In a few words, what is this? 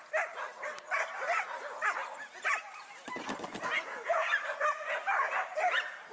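dog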